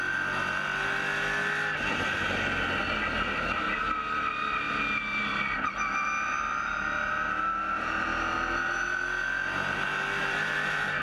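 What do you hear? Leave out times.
Race car engine heard from inside the cockpit at racing speed, its pitch rising and falling over and over as the driver goes on and off the throttle around the track.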